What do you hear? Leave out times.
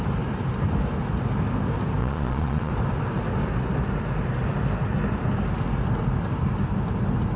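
Steady road and engine noise heard inside a car's cabin while driving on the freeway.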